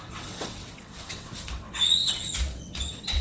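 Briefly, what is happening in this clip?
Dogs whining in high-pitched, wavering whimpers, mixed with repeated knocks and rattles from the wire pet gate that a dog jumps up against.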